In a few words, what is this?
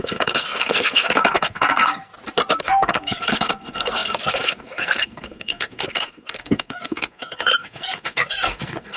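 kitten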